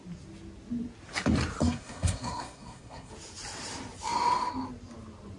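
A quiet room with three sharp knocks close together about a second in. A couple of seconds of rustling follow.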